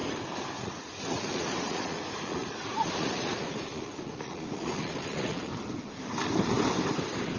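Small waves washing up onto a sandy beach, with wind buffeting the microphone. The wash surges and rises somewhat louder near the end.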